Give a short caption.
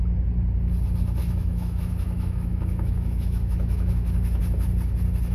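Shaving brush swirling lather against stubbly skin in quick repeated strokes, over a steady low hum.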